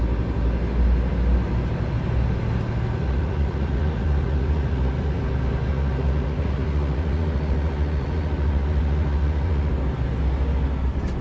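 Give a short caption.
Steady low rumble of a vehicle driving, heard from inside its cabin.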